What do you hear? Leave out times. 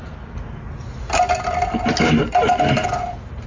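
Plastic cap being twisted off a tube of silicone grease.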